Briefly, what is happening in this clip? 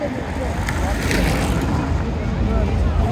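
Outdoor ambience of distant voices and short scattered calls over a steady low rumble.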